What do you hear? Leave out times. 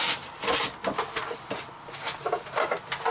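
A tea towel rubbing over a plastic jug as it is dried by hand, with scattered light clicks and knocks as the jug is handled.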